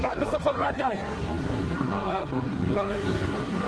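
Men talking face to face, over a steady low rumble.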